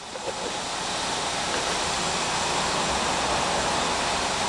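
A steady rushing noise that swells in over about the first second and then holds level.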